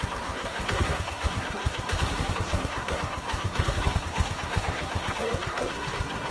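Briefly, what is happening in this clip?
Honda Verza 150's air-cooled single-cylinder engine idling fairly smoothly on a freshly fitted piston, with a fast light tick-tick-tick that the mechanic puts down to the fuel injector, a common and harmless noise on this model.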